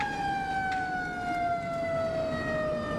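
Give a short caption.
Fire engine siren wailing.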